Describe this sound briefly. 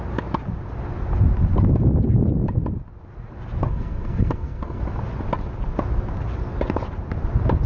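Tennis balls struck by rackets in a fast volley exchange at the net.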